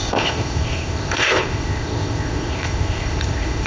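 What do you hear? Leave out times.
A hard plastic Milwaukee hole saw kit case handled on a carpeted workbench.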